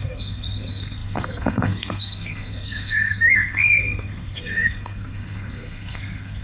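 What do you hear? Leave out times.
Several songbirds singing.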